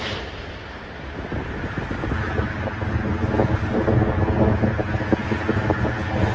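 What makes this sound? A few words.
jet airliner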